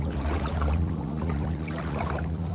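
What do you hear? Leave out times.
Small waves lapping on a pebble shore, with scattered clicks of stones shifting, over a low steady hum.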